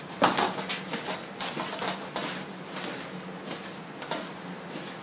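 Clay being spiral wedged by hand on a wooden bench: a run of soft pushes and pats of the clay against the wood, a few a second, the loudest about half a second in, then growing fainter.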